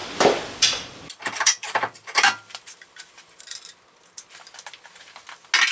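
Footsteps, then light metallic clinks and rattles as a hitch ball mount and its pin are pulled out of a pickup's receiver hitch, with a louder short clank just before the end as it is set down.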